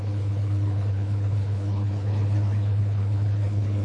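Engine idling steadily: a loud, even low drone that neither rises nor falls.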